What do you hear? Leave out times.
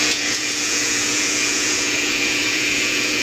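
XY-OQ-7000K two-deck napkin paper folding machine running steadily: a continuous mechanical running noise with a low steady hum.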